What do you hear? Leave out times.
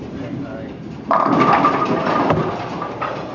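Bowling alley din: bowling balls rolling and pins clattering on the lanes.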